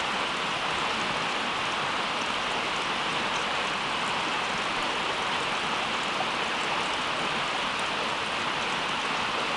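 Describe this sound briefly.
Steady rain falling on the forest, an even hiss with no breaks.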